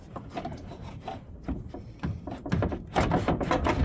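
Old radiator knocking and scraping against the surrounding parts as it is wiggled up and out of the engine bay. Scattered light knocks at first, then louder, denser clattering and rubbing about three seconds in.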